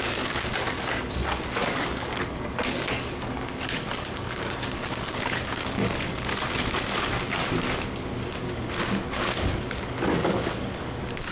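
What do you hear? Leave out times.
Bakery work noise: scattered light taps, clicks and knocks of things being handled, over a steady low machine hum.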